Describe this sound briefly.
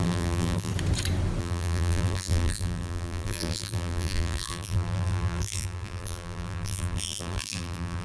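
Steel tweezers picking and prying flaky rust scale off a heavily corroded iron sheet cutter: irregular sharp clicks and crackles as the metal tips break off crusty rust.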